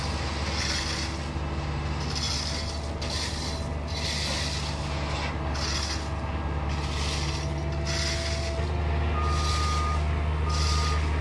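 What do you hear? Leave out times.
Cat 304E2 mini excavator's diesel engine running steadily.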